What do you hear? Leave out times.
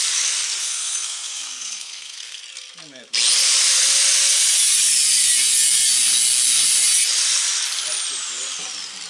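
Angle grinder with a cut-off wheel cutting into a small fan motor's steel housing. It makes three cuts.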